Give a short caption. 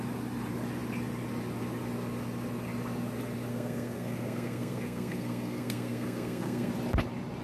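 Reef aquarium system running: a steady rush of circulating water with a low, even hum from the pumps.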